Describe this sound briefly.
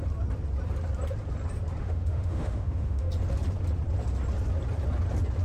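Mercedes-Benz OH 1521 bus on the move, its diesel engine and running gear making a loud, steady low rumble.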